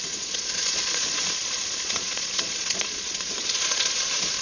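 Chopped garlic and diced red onion sizzling as they sauté in a stainless steel pot, a steady frying hiss dotted with small crackles.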